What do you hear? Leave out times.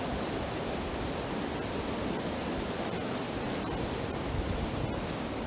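Rushing white water of a mountain creek cascading over rocks, a steady rush with no change.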